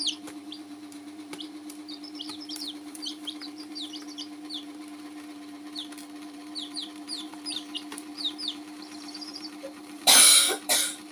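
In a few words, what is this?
chick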